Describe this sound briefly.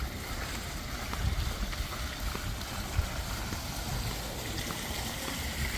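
Wind buffeting the microphone outdoors: a fluttering low rumble under a soft, even hiss.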